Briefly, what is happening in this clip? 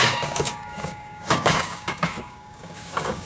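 Propane tank cover knocking and scraping against the steel tubes of a bike rack as it is lifted off and worked past them, in a run of irregular clunks and scrapes.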